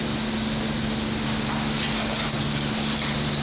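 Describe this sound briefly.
Several dogs playing together, with scattered yips and barks over a steady low hum.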